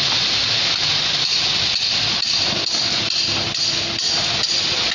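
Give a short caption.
Concrete pour on a foundation slab: a steady hiss-like noise.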